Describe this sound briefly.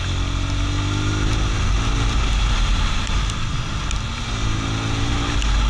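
Motorcycle engine running on the move, its pitch rising several times as it accelerates, over steady wind and tyre hiss on a wet road.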